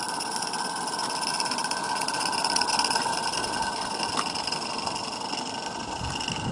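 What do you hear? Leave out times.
A Regner 'Konrad' 0-4-0T live-steam garden-railway locomotive running, with steam hiss and clatter.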